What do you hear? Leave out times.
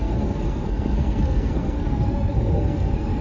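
Steady low road-and-engine drone heard inside the cabin of a 2021 Porsche Macan S cruising at highway speed.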